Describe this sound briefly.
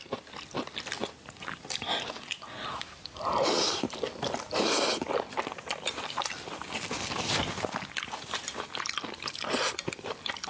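Close-miked eating of soft boiled dumplings: wet biting and chewing with many small mouth clicks.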